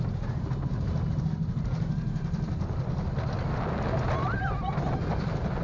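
Vekoma mine train roller coaster's train running along its steel track, a steady loud rumble with clattering wheels, heard from a seat on the train. A short tone rises and falls about four and a half seconds in.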